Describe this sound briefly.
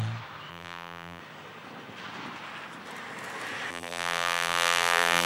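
Mitsubishi Lancer Evolution X rally car at speed.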